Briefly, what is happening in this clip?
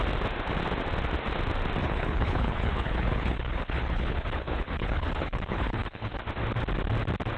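Loud, steady rushing noise with a low hum under it on the micro quadcopter's analog FPV video-link audio.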